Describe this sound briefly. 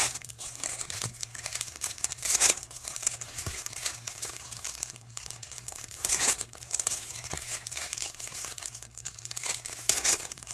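Wrapping of 2017 Topps Chrome hobby boxes and card packs crinkling and tearing as it is ripped open by hand, in quick, irregular crackles. A steady low hum runs underneath.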